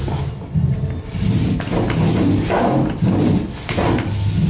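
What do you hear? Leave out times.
Cloth rubbing over a shower cubicle panel and its trim in irregular hand-scrubbing strokes, with a few sharp knocks as the hand bumps the panel.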